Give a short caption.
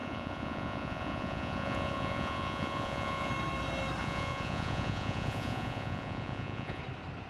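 A diesel-hydraulic LDH450 shunting locomotive hauling tank wagons draws near and passes, its engine running louder as it comes close.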